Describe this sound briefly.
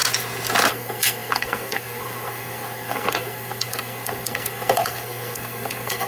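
Scattered light clicks and taps, a few louder than the rest, as hands handle a laptop's charging plug and the 3D-printed plastic spring around its cable against the laptop's case.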